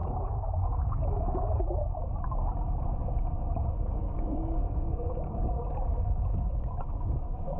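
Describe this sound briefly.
Underwater sound picked up by an action camera held below the surface: a heavy low rumble and water gurgling, with the steady hum of a boat's motor carried through the water.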